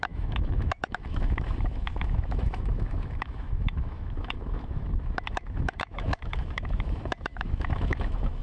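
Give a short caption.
2015 Giant Reign Advanced mountain bike riding fast down a dirt singletrack: a low rumble from the ride, broken by frequent sharp clicks that often come in quick clusters.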